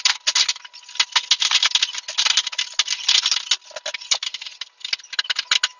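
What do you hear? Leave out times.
Plastic casing of a split air conditioner's indoor unit being handled and fitted back on: irregular clicks, knocks and rattles, in dense flurries at times, as the panels are pushed and snapped into place.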